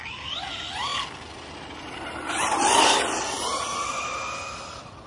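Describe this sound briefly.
Helion Invictus 4x4 electric RC car running on a 3S battery, its motor whine sweeping up and down in pitch as it speeds past again and again, with quieter gaps between the passes.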